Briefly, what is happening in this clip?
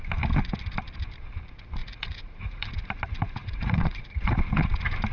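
Mountain bike descending a dirt trail at speed: wind rumble on the microphone and tyre noise on dirt and gravel, with frequent sharp knocks and rattles as the bike hits bumps.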